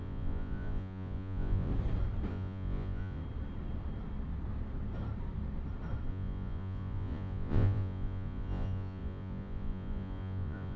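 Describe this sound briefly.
Steady running rumble inside a JR West 223-series electric multiple-unit train, heard from the passenger cabin.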